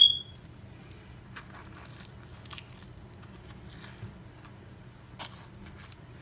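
A metal spoon scooping diced avocado out of its skin into a ceramic bowl: one short ringing clink right at the start, then faint scrapes and soft clicks.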